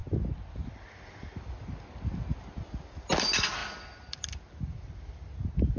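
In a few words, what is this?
revolver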